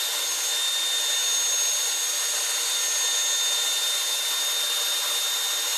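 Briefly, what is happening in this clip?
CNC router spindle running steadily as its bit mills the contoured face of a wooden 1911 pistol grip blank: a constant high whine over the hiss of the cut.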